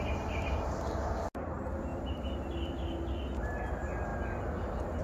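Wild birds calling in short groups of high chirps, over a steady low rumble; the sound drops out for an instant about a second in.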